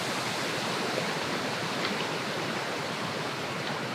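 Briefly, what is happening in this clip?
Ice cubes clinking into a glass, a string of sharp clinks, some of them ringing.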